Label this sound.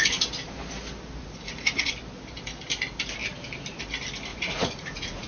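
handling noise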